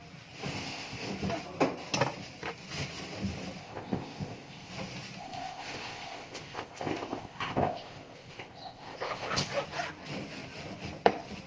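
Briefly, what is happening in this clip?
Chef's knife slicing a raw chicken breast on a plastic cutting board, with irregular knocks of the blade against the board.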